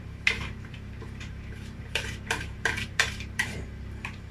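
A spoon clicking and tapping against a plastic bowl and a glass baking dish while grated cheese is scraped out and spread. About a dozen light, irregular taps, bunched together in the middle.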